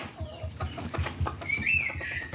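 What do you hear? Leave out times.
Rooster giving two drawn-out rising calls.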